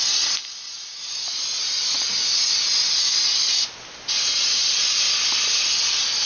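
Aerosol can of Carbon-Off carbon remover spraying a steady hiss onto cast iron grill plates. The spray stops about half a second in and builds back up, then breaks off again briefly around four seconds in.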